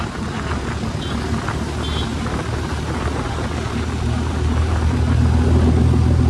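A motor vehicle's engine running with a low, steady hum, growing louder from about halfway through.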